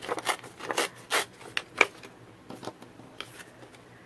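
Printed paper being torn and handled by hand: a run of short, irregular rips and crinkles over roughly the first two seconds, then a few faint rustles.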